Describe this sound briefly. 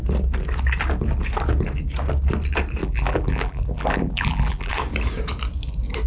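A person chewing and biting food close to the microphone: wet mouth sounds and crunchy clicks in irregular bursts. A few louder bites stand out.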